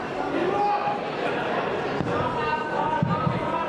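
Crowd talking and calling out in a large hall, with two sharp thuds about a second apart, a little past halfway: boxing gloves landing punches.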